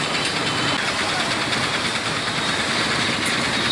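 Street traffic: motor vehicle engines running with a steady noise.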